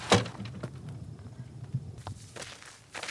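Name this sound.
footsteps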